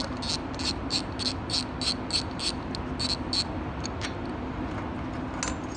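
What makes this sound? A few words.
ratchet wrench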